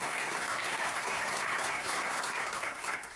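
Lecture audience applauding, a dense patter of many hands clapping that eases off near the end.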